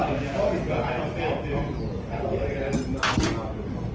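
Sharp knocks of thrown objects hitting a target in a backyard throwing game: one just after the start and a louder quick pair about two and a half seconds in, with people talking.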